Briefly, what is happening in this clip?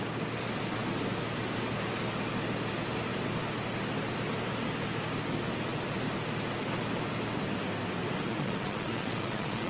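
Steady, even rush of heavy rain and floodwater flowing across a road.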